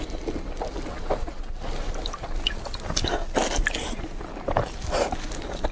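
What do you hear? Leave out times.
Close-miked wet chewing and mouth sounds of bread rolls soaked in milk, with milk dripping, as a run of irregular smacks and clicks.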